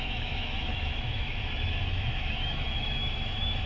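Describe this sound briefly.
Steady low rumble of a car's engine and street traffic heard from inside the car's cabin, with a faint high steady whine.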